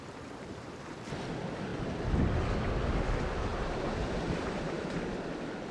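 Sea surf washing in, with wind buffeting the microphone; the wash swells louder about two seconds in and slowly eases off.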